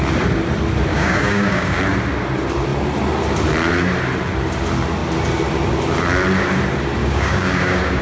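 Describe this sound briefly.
Motorcycle engines revving continuously as the bikes ride inside a steel-mesh globe of death.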